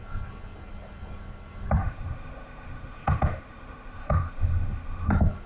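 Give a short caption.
Computer mouse clicks while navigating browser tabs: about a dozen sharp, short clicks at irregular intervals, several coming in quick pairs.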